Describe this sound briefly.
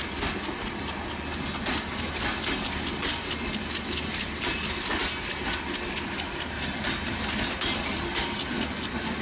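Passenger coaches of a departing Bangladesh Railway intercity train rolling past, their wheels clicking over the rail joints above a steady low engine hum.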